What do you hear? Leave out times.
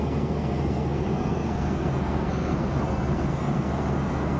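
Caterpillar 320D hydraulic excavator's diesel engine running steadily under load as the machine drives itself up onto a flatbed trailer.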